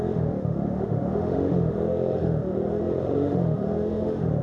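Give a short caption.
Motorcycle engine ticking over with even beats.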